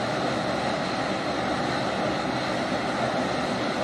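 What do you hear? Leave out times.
Jet airliner taking off: the Pratt & Whitney geared turbofan engines of a Swiss Bombardier CSeries (Airbus A220) at takeoff thrust, a steady, even engine noise as it rolls down the runway and climbs away.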